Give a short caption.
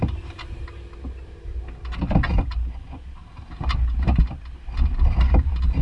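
Wind buffeting the microphone of a GoPro mounted on a moving bicycle's basket, with a low rumble and many short rattles and clicks from the ride.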